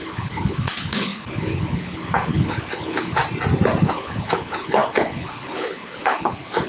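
Chef's knife chopping garlic on a bamboo cutting board: an irregular run of sharp knocks as the blade strikes the board.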